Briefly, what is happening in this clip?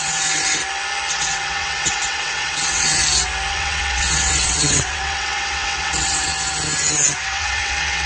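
Ryobi One+ cordless rotary tool running at medium speed with a steady whine, its sanding disc scraping against an aluminium alloy wheel's curb rash in repeated short passes.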